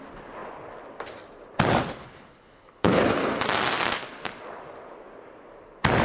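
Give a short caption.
Gao Saturn roman-light tube firing its shots one after another.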